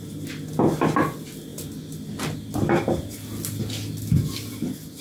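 Wooden rolling pin rolling out roti dough on a floured countertop, with a few short knocks and bumps as it is pushed and lifted.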